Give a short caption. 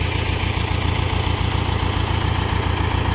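Diesel engine of an Escorts Hydra mobile crane running steadily at idle.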